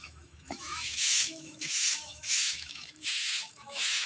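Broom sweeping over paving blocks in brisk, even strokes of bristles scraping the pavement, about three strokes every two seconds.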